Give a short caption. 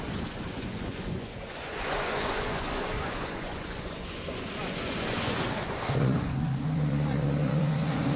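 River waves splashing and breaking over rocks, with strong wind buffeting the microphone.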